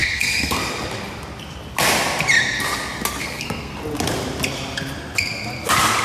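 Badminton rally: rackets striking the shuttlecock in a series of sharp hits, the loudest about one and a half seconds in and about five and a half seconds in, echoing in the hall, with short squeaks of court shoes between the hits.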